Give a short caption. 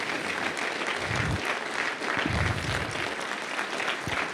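Audience applause: many people clapping together. It starts abruptly and holds steady.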